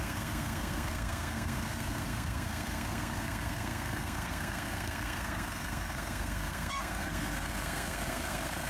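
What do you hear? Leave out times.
Steady machinery: a diesel tractor engine idling while a grain dryer's auger spout pours paddy rice into a trailer, with a few faint clicks.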